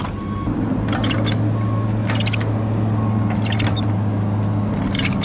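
Ratchet chain binder being cranked tight on a steel load chain, giving a run of sharp clicks as the handle is worked. Under it, a steady low hum starts about half a second in and stops just before the end.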